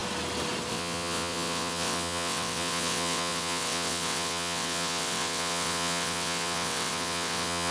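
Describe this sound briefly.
6FW-PC2 corn peeling and milling machine running steadily with a constant mechanical drone, as cracked corn grits stream from its outlet into a plastic basin.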